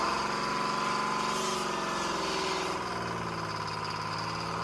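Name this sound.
diesel engine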